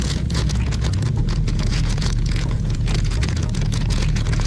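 Thin plastic MRE flameless ration heater sleeve crinkling and rustling as it is handled, over a steady low mechanical hum.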